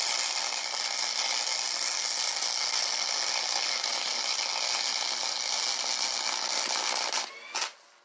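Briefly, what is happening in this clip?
Flux-core wire-feed welder arc crackling steadily while laying weld on a go-kart spindle.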